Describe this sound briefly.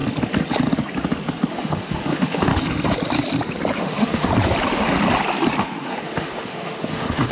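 River water sloshing and splashing.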